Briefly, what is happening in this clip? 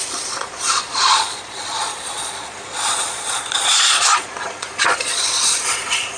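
Thick pages of a large book being turned by hand: papery rustling and swishing, with a sharp flap as each page falls, several times over.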